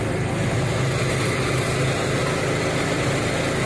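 An engine idling steadily, an even low hum with no breaks or strokes.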